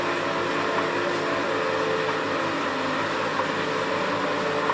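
Steady mechanical hum and hiss, with a faint tick repeating about every second and a half.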